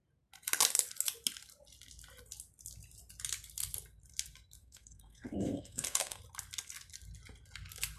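Clear sticky tape being pulled off its roll and wound around the gathered neck of a mulberry-paper wrapping, making ripping tape peels and paper crinkling in irregular bursts.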